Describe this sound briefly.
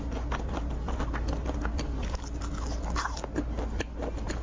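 Close-miked biting and chewing of a deep-fried milk-puff skewer with a thin crisp shell and a sticky, creamy milk filling. Many small crunches and wet mouth clicks follow one another throughout.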